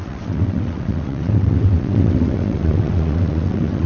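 A low, deep rumble that swells in about half a second in and holds steady, with no clear pitch.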